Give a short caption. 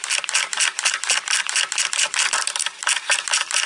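Hand ratchet wrench clicking rapidly as a fastener is turned.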